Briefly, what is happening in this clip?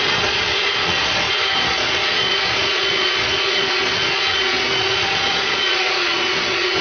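Electric hand mixer running steadily, its beaters churning through brownie batter, with a constant motor whine.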